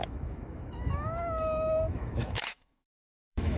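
Two quick clicks, then a single meow-like call that rises and then holds steady for about a second. A sharp click follows, and the sound drops to silence for most of a second before steady background noise returns.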